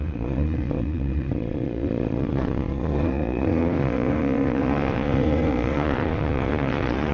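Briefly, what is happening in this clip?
Honda CRF250L single-cylinder four-stroke engine running under way, its pitch rising and falling with the throttle.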